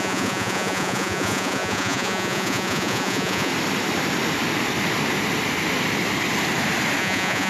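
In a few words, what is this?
floodwater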